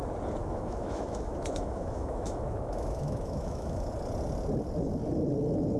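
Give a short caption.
2017 Specialized Stumpjumper mountain bike ridden over a dirt singletrack: steady low rumble of the tyres and frame on the rough ground mixed with wind buffeting the camera microphone.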